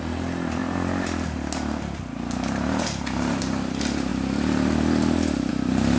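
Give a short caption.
125 cc enduro motorcycle engine revving up and down in uneven bursts as the bike rides toward the microphone, growing steadily louder, with scattered sharp clicks and snaps.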